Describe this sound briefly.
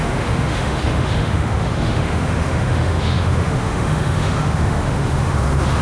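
Outdoor ambience: small birds chirping in many short calls throughout, over a steady low rumble.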